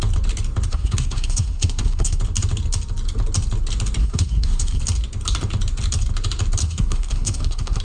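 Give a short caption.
Fast, continuous typing on a computer keyboard.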